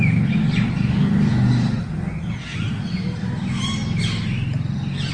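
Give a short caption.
Birds chirping now and then over a steady low hum.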